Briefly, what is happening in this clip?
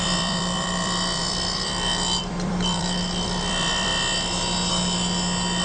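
Reid surface grinder running with its abrasive wheel grinding a steel part as the table traverses back and forth: a steady motor hum under the grinding hiss and a few steady high tones.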